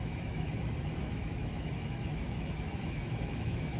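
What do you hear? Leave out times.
Airbus A320-family jet airliner's engines running at taxi idle as the aircraft rolls slowly in to its parking stand: a steady low rumble with a faint high-pitched whine over it.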